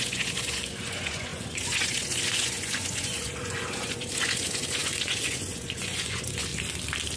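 Water running from an outdoor standpipe tap, pouring and splashing over cupped hands and onto concrete as they are washed under it. The flow and splashing go on steadily.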